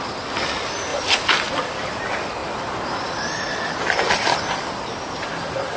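Footsteps on gravel, with two sharp clicks about one and a half seconds in and a few more near four seconds. Small birds chirp in the background.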